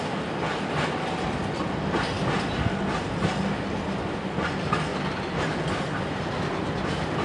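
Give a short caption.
Freight train of tank wagons rolling past: a steady rolling noise of wagon wheels on the rails, with many irregular clicks as the wheels pass over rail joints.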